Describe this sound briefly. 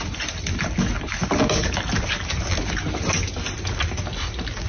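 Cockapoo puppies moving about.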